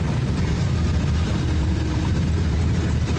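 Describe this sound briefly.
Steady engine and road rumble heard from inside the cabin of a moving vehicle travelling along a road.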